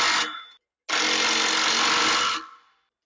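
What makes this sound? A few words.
impact wrench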